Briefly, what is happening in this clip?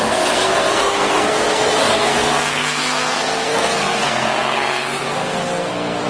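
A pack of Superstars Series saloon race cars braking and downshifting into a chicane and accelerating out, several engines at once with their notes sliding up and down.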